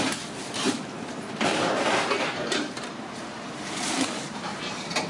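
Irregular knocks and scrapes of a large alligator gar and a long metal skewer being handled on a stainless steel sink.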